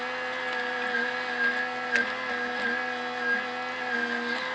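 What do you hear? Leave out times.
Bobcat compact excavator's diesel engine running steadily with a hydraulic whine, heard from the operator's seat while it digs. The pitch sags briefly a few times under load, and there are a few faint clicks.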